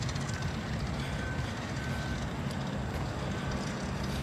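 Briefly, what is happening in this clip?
Steady low hum of distant vehicles, with short high single-pitch beeps repeating at uneven intervals.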